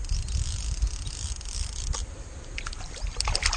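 Water sloshing and splashing close to the microphone over a low wind rumble, with a quick run of small splashes and ticks in the last second and a half.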